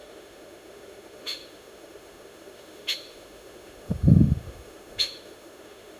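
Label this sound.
woodpecker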